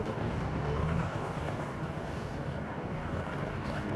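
Kawasaki ER-6f's 650 cc parallel-twin engine idling steadily.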